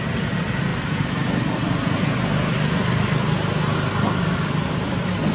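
Steady low rumble with a faint hum and an even hiss over it, with no distinct event standing out.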